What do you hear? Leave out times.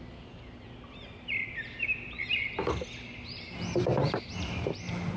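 A bird chirping in repeated quick runs of short, high notes, mixed with knocks and rattles from wooden kitchen drawers being slid open and things in them being handled.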